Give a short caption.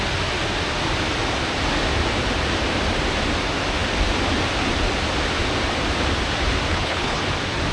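Thompson Falls, a tall waterfall, rushing steadily as an even hiss of falling water.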